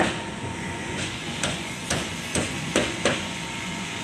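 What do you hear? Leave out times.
Hammer blows.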